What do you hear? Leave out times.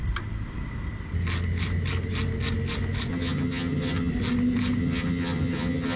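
Trailer jack being cranked by its side handle.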